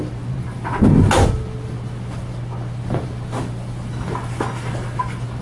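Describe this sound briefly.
Household knocks and clunks.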